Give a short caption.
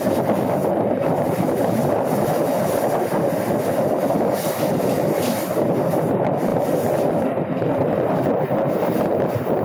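Passenger train cars rolling along the track, heard from aboard the train: a loud, steady rumble of steel wheels on the rails.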